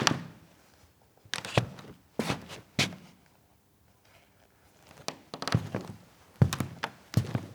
Sound effects > Human sounds and actions
footsteps Logellou1
Footsteps on a wooden floor in the "Paranthoën" big room of the Logelloù artistic center, Penvénan, Bretagne. "Normal" pace, heavy leather shoes. Mono recording, MKH50 / Zoom F8.
feet, footsteps, logellou, parquet, shoes, steps, walk, walking, wood, wooden-floor